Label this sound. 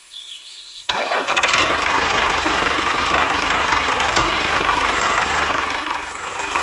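tractor engine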